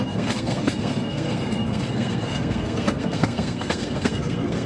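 Carriages of a 15-inch-gauge miniature railway running past close by: a steady rumble from the wheels, with irregular sharp clicks as they cross the rail joints and a thin, steady high-pitched tone.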